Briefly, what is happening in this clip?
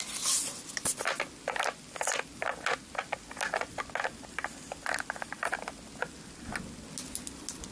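Long nails tapping and scratching on a plastic toner bottle close to the microphone.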